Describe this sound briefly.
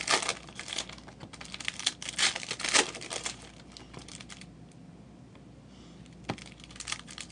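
Plastic wrapping on sealed football trading card boxes and packs being torn open and crinkled in repeated bursts, with two short lulls.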